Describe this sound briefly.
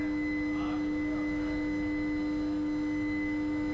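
Billet induction heating furnace running.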